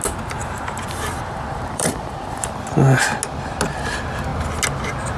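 A few sharp, separate plastic clicks as a fuse puller is worked onto a blade fuse in a car's underhood fuse block, the loudest about two seconds in.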